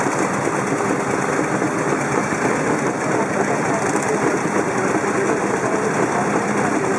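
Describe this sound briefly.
Vintage motorcycle's air-cooled single-cylinder engine idling with a fast, steady clatter, with other old motorcycle engines running around it.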